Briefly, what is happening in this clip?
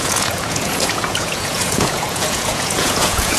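Water splashing and trickling in a shallow pond, with a few scattered sharp clicks.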